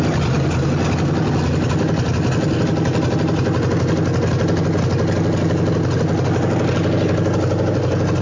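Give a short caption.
Freshly rebuilt Ford 302 V8 on an engine run stand idling steadily, having just caught on a restart, with its ignition timing backed off from too much advance.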